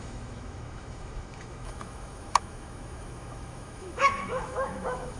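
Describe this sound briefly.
Collie puppy yipping.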